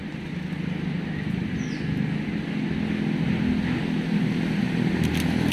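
A steady low motor hum that grows gradually louder, with a few sharp clicks near the end.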